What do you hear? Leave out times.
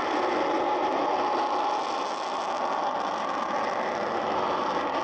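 General Electric J79 afterburning turbojet of an F-104D Starfighter running at full power for takeoff.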